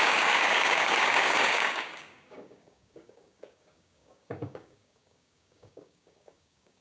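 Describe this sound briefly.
Headphone packaging being pulled apart and handled.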